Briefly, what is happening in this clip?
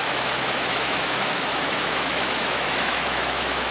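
Fast river water rushing steadily.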